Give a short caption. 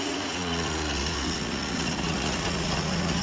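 Radio-controlled model speedboat engine buzzing.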